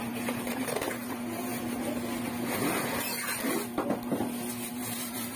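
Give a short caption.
Bubble wrap rustling and crinkling as a wrapped lamp part is handled, with a few clicks, over a steady low hum and faint background voices.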